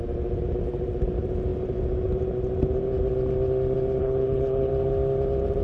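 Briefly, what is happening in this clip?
BMW S1000R's inline-four engine through an Akrapovic full exhaust under way.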